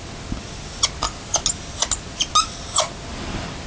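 Dry-erase marker squeaking faintly on a whiteboard as the lines of a square-wave pulse are drawn: about nine short squeaks, bunched between one and three seconds in.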